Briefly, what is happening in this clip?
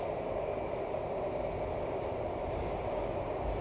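Singapore MRT C751A metro train with IGBT-VVVF traction, heard from inside the passenger car running through a tunnel. The steady, loud rumble and roar of wheels on rail hold an even level throughout, with no speed-up or slow-down.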